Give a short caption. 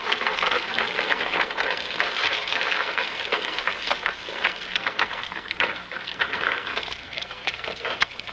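Hard plastic wheels of a low-slung ride-on tricycle rolling over a concrete sidewalk.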